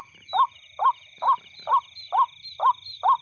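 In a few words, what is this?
animal call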